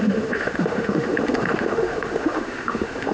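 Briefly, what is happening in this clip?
Muffled water sloshing and gurgling, heard through an underwater camera housing. It swells and fades unevenly, with scattered small clicks.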